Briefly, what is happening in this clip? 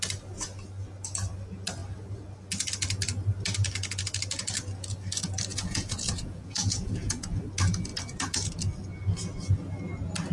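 Typing on a computer keyboard: scattered single keystrokes.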